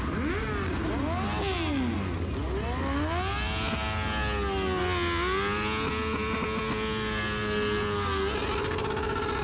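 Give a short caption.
Vehicle engines revving.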